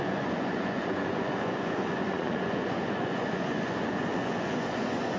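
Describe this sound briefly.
E2 series Shinkansen train pulling out and accelerating past the platform: a steady loud rush of wheels and running gear.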